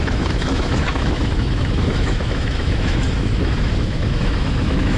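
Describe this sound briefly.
Mountain bike ridden fast down a dirt and gravel trail: a steady rumble of tyres on rock and dirt, mixed with wind noise on the camera's microphone.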